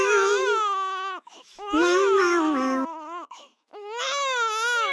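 Crying in a high voice: three long cries with wavering pitch, each lasting a second or more, with short breaks between them.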